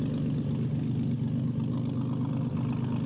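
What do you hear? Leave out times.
A classic wooden boat's engine running steadily, one even, low engine note.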